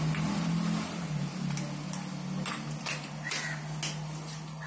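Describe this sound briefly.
Brass chakli press being handled.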